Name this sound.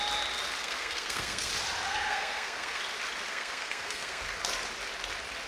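applause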